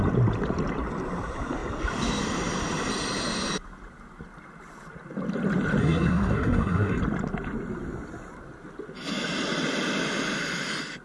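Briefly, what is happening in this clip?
Scuba diver breathing through a regulator underwater: three breaths, each a hissing inhale and a low, bubbling exhale.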